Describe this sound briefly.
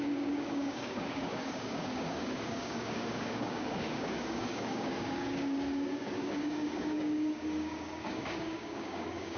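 Meitetsu 6800-series electric train pulling out and rolling past along the platform, its wheels clicking over the rail joints. A humming tone under the rolling noise falls a little in pitch.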